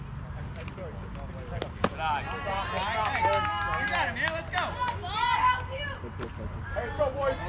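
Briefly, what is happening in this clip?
Several voices shouting and chattering, high-pitched like children calling out from the bench.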